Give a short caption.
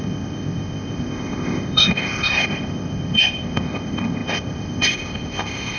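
iLife V5 robot vacuum cleaner giving three short, faint beeps while on charge: the charging fault it has had since new, beeping and flashing its lights instead of charging quietly.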